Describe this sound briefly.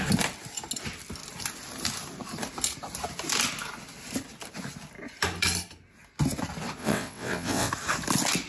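Mini bike kit parts being unpacked: a knife cutting into packaging and packaging tearing, with metal parts clinking and scraping. Irregular knocks, clicks and rustles, several sharp ones standing out.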